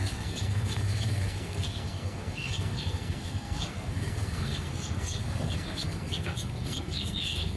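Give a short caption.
Two Heeler x Shepherd dogs play-wrestling, mouthing and scuffling on grass.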